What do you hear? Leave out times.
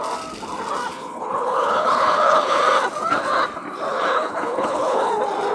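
A large flock of brown laying hens clucking and calling, many voices overlapping.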